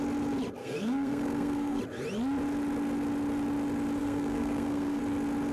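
Arrma Felony RC car's brushless motor and drivetrain run at full throttle with the car held off the ground, the wheels spinning free: a very loud, steady whine. It drops out briefly about a half and one and a half seconds in, each time spooling back up with a rising pitch, then holds steady.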